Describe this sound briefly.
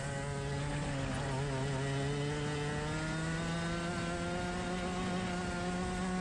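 Rotax Max 125cc single-cylinder two-stroke kart engine under racing load, heard onboard: the pitch climbs out of a corner, holds high along a straight.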